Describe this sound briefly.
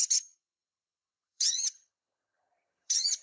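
Male olive-backed sunbird (sogok ontong) calling.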